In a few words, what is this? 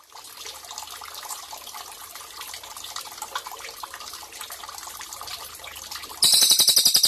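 bird song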